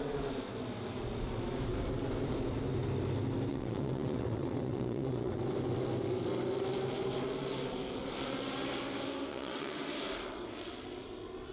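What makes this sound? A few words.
model aircraft engine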